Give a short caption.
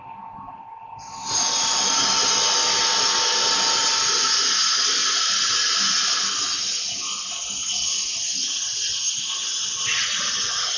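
Compressed air hissing steadily from the open nose of a CNC router's automatic-tool-change spindle while its tool is released during a tool change.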